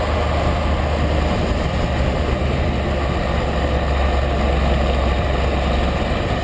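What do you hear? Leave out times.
Honda NC700X's 670 cc parallel-twin engine running steadily as the motorcycle rides along, recorded on the bike with wind noise over the microphones.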